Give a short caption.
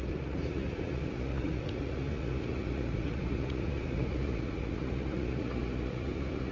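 Steady engine and road rumble of a vehicle driving along a dirt road, with a few faint ticks scattered through it.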